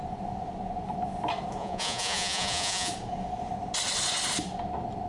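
Compressed-air blow gun blasting chips off a freshly milled aluminium part in three hissing blasts: about a second long, then half a second, then a short one near the end.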